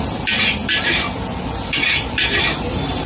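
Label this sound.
wok stir-frying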